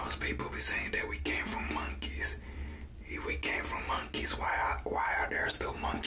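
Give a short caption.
A man whispering close to the microphone throughout, over a steady low hum.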